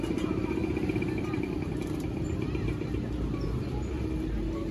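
A small motor vehicle engine, such as a motorcycle's, running steadily at idle, with a low throbbing hum, over faint outdoor street-market crowd noise.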